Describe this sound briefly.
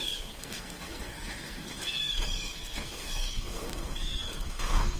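Songbirds calling.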